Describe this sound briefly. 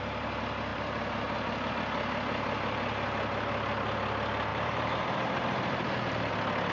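Diesel engine of a 2004 Sterling plow/spreader truck idling steadily, getting louder as the microphone moves up along the truck toward the cab.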